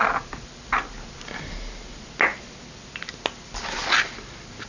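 Pen scratching short strokes on a cardboard box in the first second, then a single sharp click about two and a half seconds in, and a brief rustle as the paper box is picked up and handled.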